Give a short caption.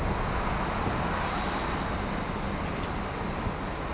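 Marcopolo G8 double-decker coach's engine and vehicle noise, a steady loud rumble.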